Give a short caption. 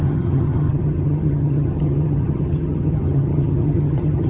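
Boeing 737-800 cabin noise in flight: the steady low rumble of the CFM56 engines and airflow, heard from a window seat over the wing.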